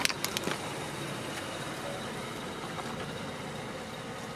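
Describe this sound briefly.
Hard plastic objects cracking and crunching under a slowly rolling car tyre.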